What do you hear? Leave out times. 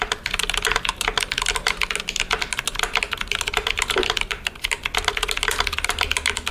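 Mechanical keyboard typing on lubed Zealios V2 67g tactile switches with PBT keycaps in an IDOBAO ID80 hot-swap 75% board. Short bursts of keystrokes and a few separate single presses come first.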